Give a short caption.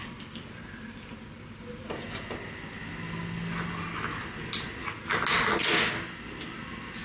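Small plastic clicks, scrapes and knocks from the casing of a portable DCC player being worked apart with a small screwdriver, in scattered bursts.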